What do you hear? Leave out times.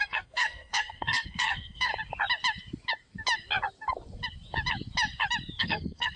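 Eurasian coots calling.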